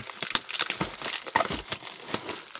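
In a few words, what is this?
packaging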